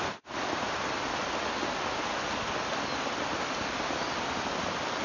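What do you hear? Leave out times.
Heavy rain pouring onto shallow floodwater and wet ground, a steady dense hiss of drops hitting water.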